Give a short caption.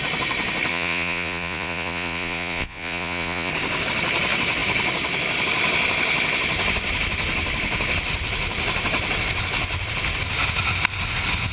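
Helicopter in flight, with the rotor and engine running loud and steady and air rushing past the open side.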